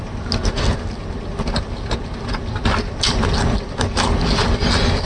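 Close-up mouth sounds of eating spaghetti: noodles slurped in, then chewing with irregular wet smacks and clicks, one sharp click a little over two and a half seconds in.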